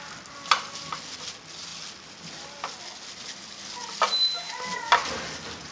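Plastic-gloved hand rubbing marinade into a whole raw chicken in a pan: wet squelching and glove crinkling, with several sharp slaps and knocks as the bird is pressed and turned.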